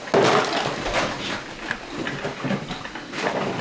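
Kitchen handling noises: things being picked up and set down on a counter, a sharp knock about a third of a second in, then scattered light clicks and taps.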